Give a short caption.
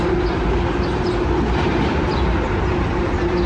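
Steady outdoor city ambience with a low held hum and a few short high chirps.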